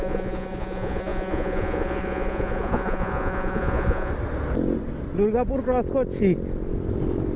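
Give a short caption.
Motorcycle running steadily at road speed, with heavy wind rush on the rider's camera microphone over a low engine drone.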